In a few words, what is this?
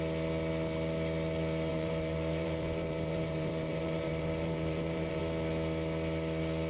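engine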